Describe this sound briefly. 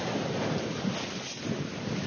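Wind buffeting the microphone over the wash of waves: a continuous, uneven rushing noise with a few brief louder swishes.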